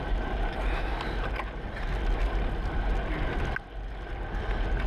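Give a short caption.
Wind buffeting the microphone of a handlebar-mounted camera on a moving bicycle: a steady, loud rumble mixed with rolling road noise.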